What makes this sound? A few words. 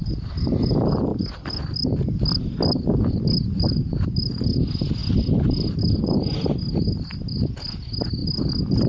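cricket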